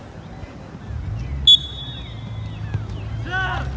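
A single short, sharp blast of a referee's whistle about halfway through, followed near the end by people shouting on the field.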